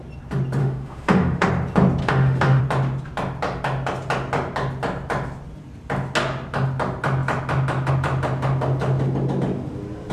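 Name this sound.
hammer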